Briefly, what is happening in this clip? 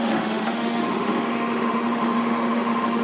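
JCB JS140 excavator's diesel engine idling steadily at an even pitch.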